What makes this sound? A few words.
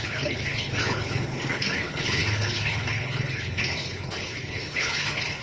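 dripping liquid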